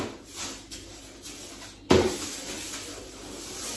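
Plastic litter scoop stirring cat litter in a plastic litter box, a gritty scraping and rustling, with one sharp knock about two seconds in.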